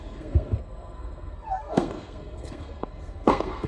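Tennis ball impacts echoing in an indoor tennis hall: a few light bounces, a sharp hit at about two seconds with a short squeak just before it, and the loudest crack of racket on ball shortly before the end.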